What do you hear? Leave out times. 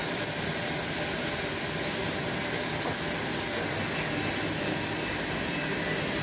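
Sawmill band saw running steadily while its blade cuts through a log on the carriage.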